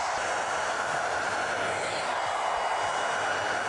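Plavogue One-Step Hair Dryer, a corded hot-air round brush, running and blowing air through damp hair: a steady rush of air with a faint high whine.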